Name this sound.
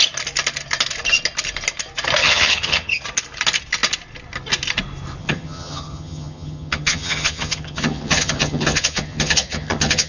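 floor jack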